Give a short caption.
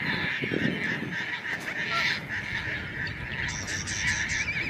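Marsh bird sounds: waterfowl calling, over a steady background of small birds chirping and trilling.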